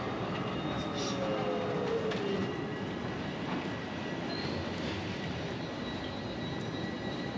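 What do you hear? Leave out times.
A rail vehicle, a tram or train, running along its track.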